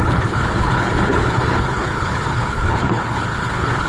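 Bajaj Dominar 400's single-cylinder engine running at a steady cruising speed, with wind rushing over the microphone.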